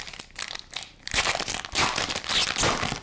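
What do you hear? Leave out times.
Foil wrapper of an Upper Deck hockey card pack crinkling and tearing as the pack is ripped open and the cards are pulled out.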